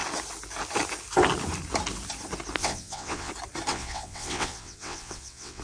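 Irregular rustling and crackling of dry wheat straw and stubble being handled and pushed about by hand, with scattered sharp clicks.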